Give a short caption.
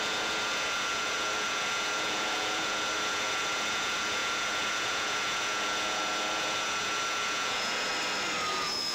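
Electric RC glider's brushless motor and propeller running under power, a steady whine heard from the onboard microphone.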